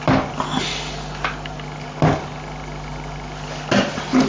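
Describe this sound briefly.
Plastic and metal parts of a reverse light switch assembly clicking and knocking as they are handled and fitted together by hand, about seven sharp clicks in all.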